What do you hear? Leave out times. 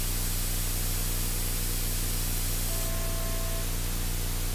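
Beechcraft Bonanza's piston engine and propeller at climb power, the propeller set to 2500 rpm, heard as a steady low drone under an even hiss.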